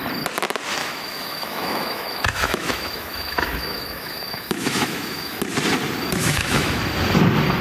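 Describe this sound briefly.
Aerial firework shells bursting: about a dozen sharp booms.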